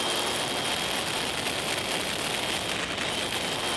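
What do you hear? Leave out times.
Electric motor and propeller of a Slow Stick model plane running at high power, picked up by the camera mounted on the plane with wind rushing past.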